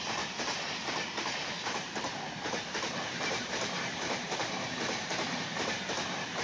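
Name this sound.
passenger train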